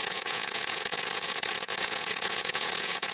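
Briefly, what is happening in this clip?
Firework display fountain burning with a steady hiss of spraying sparks.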